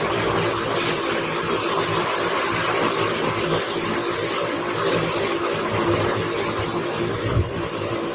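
Electric fan running steadily: an even whirr with a constant low motor hum beneath it.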